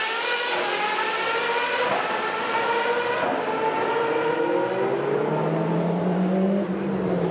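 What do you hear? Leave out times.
Historic Formula 1 racing cars' engines running hard through a tight hairpin, one car after another. The revs climb and drop repeatedly, with a short break in the sound just before the last car.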